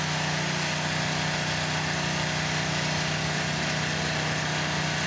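Engine of a bucket truck's aerial lift running at a steady idle, an even hum with no change in speed.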